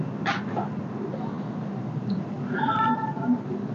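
A sharp click about half a second in, then one short high-pitched call near three seconds in, over steady low room noise.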